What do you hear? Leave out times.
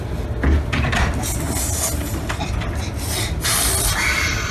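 A few sharp knocks.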